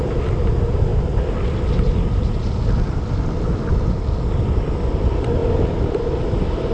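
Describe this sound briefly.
Steady wind noise rushing over the microphone of a rider moving at speed along a paved path, with a low, continuous rumble.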